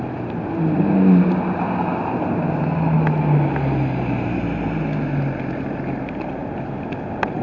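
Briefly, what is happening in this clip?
Fire and rescue boat's engines running as it speeds across the river.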